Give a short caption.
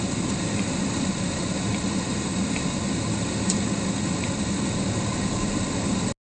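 Brush pile burning: a steady rushing noise with a few faint, scattered crackles.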